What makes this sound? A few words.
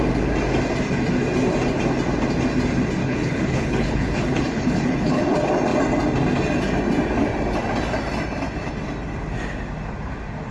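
train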